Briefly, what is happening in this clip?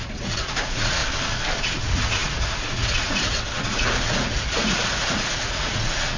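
Many press camera shutters clicking in quick, irregular flurries over a steady low room hum.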